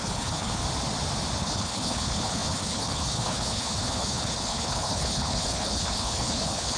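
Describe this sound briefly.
A steady chorus of cicadas, a continuous high buzz, over a low rumble.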